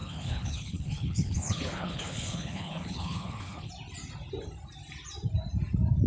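Small birds chirping now and then over a low rumble of wind on the phone's microphone, the rumble swelling louder near the end.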